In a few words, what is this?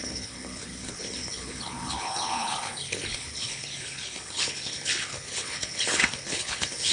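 footsteps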